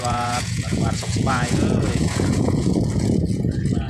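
A person talking, briefly at the start and again about one and a half seconds in, over a steady low rumble of background noise.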